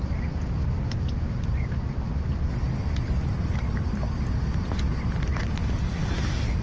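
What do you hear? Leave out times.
Koi and goldfish taking floating feed pellets at the pond surface: faint scattered pops and smacks over a low steady outdoor rumble.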